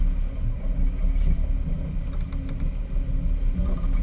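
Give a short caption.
Sportfishing boat's engine running under way, a steady low rumble mixed with rushing water and wind.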